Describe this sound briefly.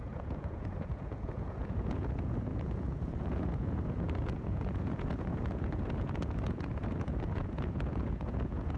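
Steady wind noise on the microphone from a moving vehicle.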